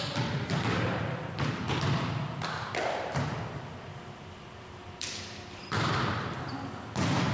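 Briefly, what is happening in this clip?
Volleyball being hit and bouncing, with thuds of players' feet on the gym floor: a string of sharp knocks.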